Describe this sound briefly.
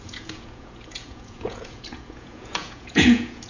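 Eating sounds of noodle soup: noodles and broth slurped, with chewing and occasional sharp clicks of spoon and fork against the bowls.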